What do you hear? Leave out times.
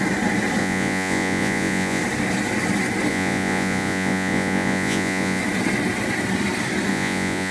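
Propane burner running steadily under a cast-iron skillet of shrimp searing over a very hot fire.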